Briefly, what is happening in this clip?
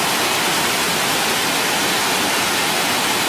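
Mountain stream cascading over mossy rocks: a loud, steady rush of falling water.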